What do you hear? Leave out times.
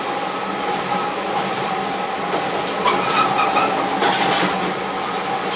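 Diesel railcar running over points, heard from inside the cab: a steady running hum with wheel noise from the rails.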